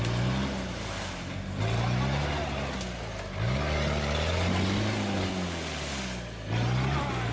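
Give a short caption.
UAZ off-road vehicle's engine revving up and down repeatedly as it crawls through a muddy creek.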